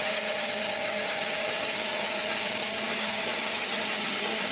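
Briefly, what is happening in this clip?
Electric mini chopper running steadily, its motor whining at a constant pitch as the blades churn a thin liquid marinade in the plastic bowl.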